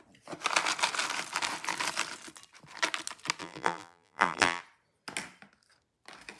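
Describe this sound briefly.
Kitchen handling sounds.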